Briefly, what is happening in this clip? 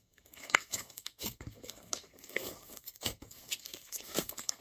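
Hands kneading, folding and squeezing a large mass of glossy clear slime mixed with coloured slimes. It gives a dense run of irregular sticky crackles and sharp pops.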